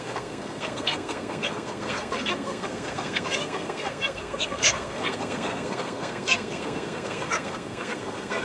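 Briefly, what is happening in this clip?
A black skimmer colony calling: many scattered short, sharp yelping calls, some louder than others, over a steady background noise.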